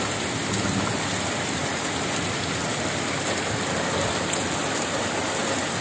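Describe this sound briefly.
Heavy rain falling steadily on leaves, grass and pavement.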